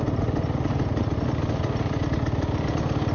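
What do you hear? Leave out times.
Dirt bike engine running steadily at low revs as the bike crawls over rocky ground.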